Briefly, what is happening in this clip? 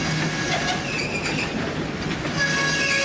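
Loaded freight gondola cars rolling by on the rails, the wheels squealing in a steady high-pitched whine over the rumble of the train.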